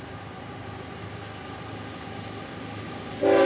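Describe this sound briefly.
Norfolk Southern GE ES44AC diesel locomotive approaching, its rumble slowly growing.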